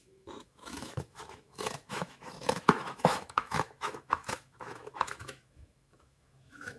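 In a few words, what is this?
scissors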